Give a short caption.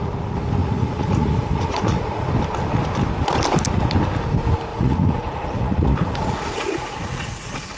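Wind buffeting the microphone with a steady low rumble.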